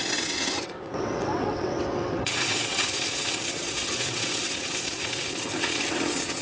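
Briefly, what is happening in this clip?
Stick-welding arc from an inverter welder with a 2 mm Paton electrode at about 70 amps: a steady hissing arc.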